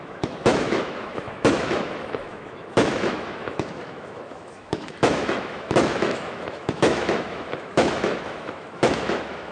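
VOLT! Pryzm 20-shot fireworks battery firing: a sharp bang about once a second, each followed by a noisy tail that fades over about a second as the shots burst.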